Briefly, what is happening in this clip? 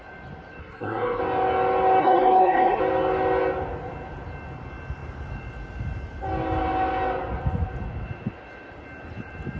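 Multi-chime air horn of an approaching Canadian National freight locomotive sounding a crossing sequence of five blasts.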